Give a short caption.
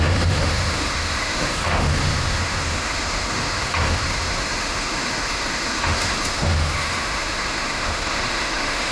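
Dump truck tipping a load of sand and gravel: a rushing hiss as the load slides out of the raised body.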